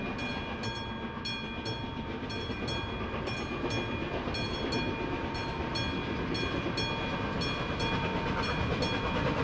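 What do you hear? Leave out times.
Classic bell of an AŽD 71 level-crossing signal ringing with regular, evenly spaced strokes, warning that a train is approaching.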